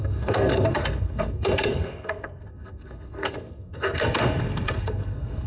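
Sharp metallic clicks and knocks of a socket, extension bar and wrench working a bolt on the underside of a car: several in the first two seconds, then a quieter spell, then two more about four seconds in.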